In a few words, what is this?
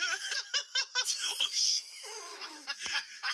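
laughter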